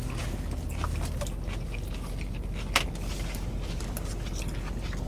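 Steady low hum of a car idling, heard inside the cabin, with faint chewing and small clicks from eating. One sharp click about two and a half seconds in.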